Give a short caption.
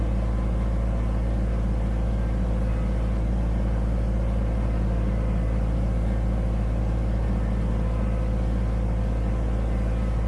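Kubota BX25D sub-compact tractor's three-cylinder diesel engine running steadily under way.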